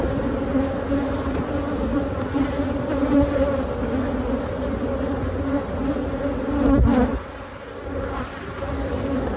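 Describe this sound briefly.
Honeybees buzzing around an opened hive, a steady hum, with a few short sharp knocks scattered through it.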